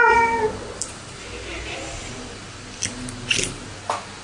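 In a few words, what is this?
cat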